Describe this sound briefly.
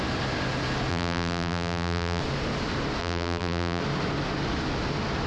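Suzuki outboard motor running steadily under way.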